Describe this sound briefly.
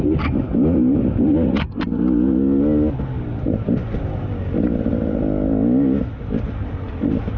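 KTM 300 XC TPI single-cylinder two-stroke dirt bike engine revving up and down over and over on technical trail riding, with several sharp knocks.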